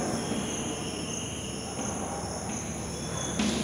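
Chalk writing faintly on a blackboard, with a steady high-pitched background tone throughout and a single light tap near the end.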